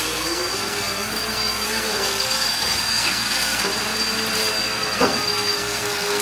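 Chicken pieces sizzling in a frying pan with a steady hiss while a spatula stirs them, with one sharp knock of the spatula against the pan about four and a half seconds in.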